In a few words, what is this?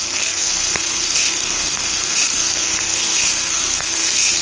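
camera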